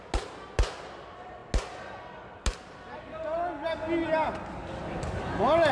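A sepak takraw ball bouncing on the hard court floor, four sharp knocks spaced about half a second to a second apart. Then come short shouted calls from the players, the loudest near the end.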